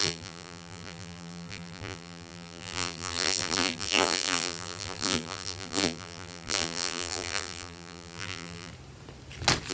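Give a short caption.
Thick slime being squeezed, folded and kneaded by hand, giving off irregular sharp clicks, pops and crackles, with a couple of short quiet pauses.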